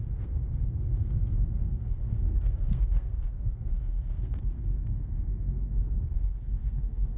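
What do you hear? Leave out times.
A moving car heard from inside the cabin: a steady low rumble of tyres and engine.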